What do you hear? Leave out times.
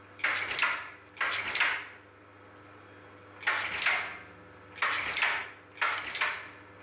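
Brush tufting machine punching bristle tufts into a wooden brush block.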